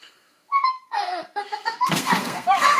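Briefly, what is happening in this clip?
Loud human laughter, starting after a moment of silence and breaking into rapid repeated ha-ha pulses.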